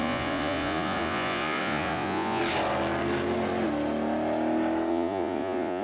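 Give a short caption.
Cars launching in a street race and accelerating hard, engine pitch climbing.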